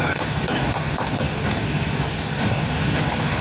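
Sharp metallic hammer blows on the parts of a truck gearbox being dismantled: a quick run of about five strikes half a second in and a few more near the end, over a steady low engine hum.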